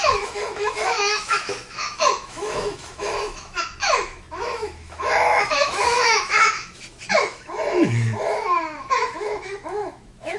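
A baby laughing in a long run of short, repeated bursts.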